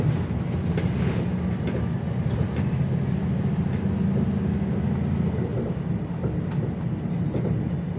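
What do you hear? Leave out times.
City bus engine running as the bus drives, heard from inside the passenger cabin, with the body and fittings rattling and clicking throughout.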